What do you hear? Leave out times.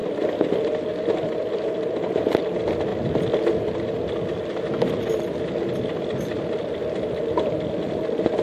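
Bicycle rolling along a paved path: steady tyre and riding noise with scattered rattles and clicks from the bike.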